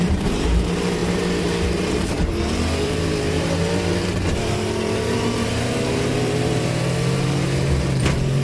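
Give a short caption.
Turbocharged V8 of a tuned Audi 80 B3 quattro at full throttle, heard from inside the cabin, pulling hard through the gears.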